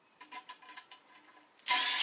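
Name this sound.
power drill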